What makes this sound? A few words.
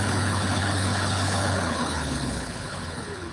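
crawler carrier engine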